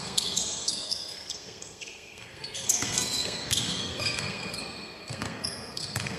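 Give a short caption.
Basketball players' sneakers squeaking on a hardwood court, many short high squeaks, with a basketball bouncing as it is dribbled.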